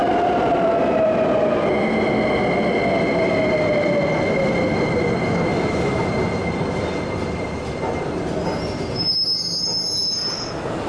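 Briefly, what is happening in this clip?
Beijing Subway Line 10 train pulling into an underground station: loud rumble of steel wheels on rail with a whine that falls steadily in pitch as the train slows to a stop.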